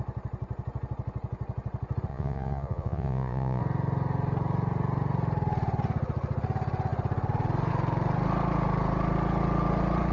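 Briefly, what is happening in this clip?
Bajaj V15's single-cylinder engine running with a steady, evenly pulsing exhaust note.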